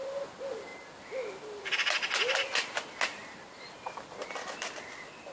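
Rooster flapping his wings in a short burst of about half a dozen sharp flaps about two seconds in, with soft low clucking calls before it and fainter clucks after.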